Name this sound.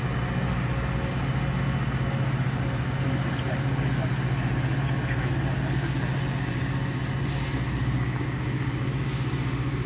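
diesel locomotive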